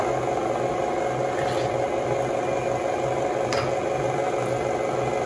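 Electric stand mixer switched on about a third of half a second in, its motor and beater running steadily through cake batter with a fast, even low pulse. A couple of faint clicks come partway through.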